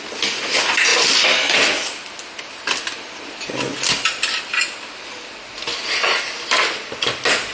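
Clicks and light metallic clatter from handling an LCD monitor's sheet-metal chassis as a cable is unplugged and the power/inverter board in its metal shield is lifted out. The clatter is busiest about half a second in and again near the end.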